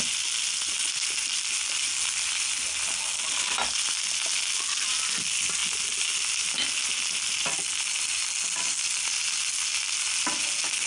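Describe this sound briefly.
Aluminium mess tin of freshly cooked rice being opened and the rice loosened with wooden chopsticks: scattered light knocks and scrapes.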